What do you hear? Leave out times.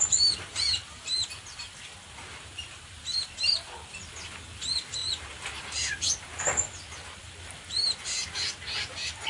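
Flock of small aviary birds chirping, with many short, arched, repeated calls and now and then the flutter of wings as birds take flight.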